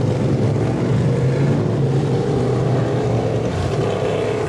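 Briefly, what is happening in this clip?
Engines of several racing riding lawn mowers running together as the mowers circle the track.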